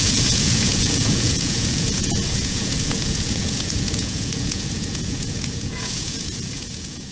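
A steady hissing, crackling noise with a few faint clicks, fading out near the end.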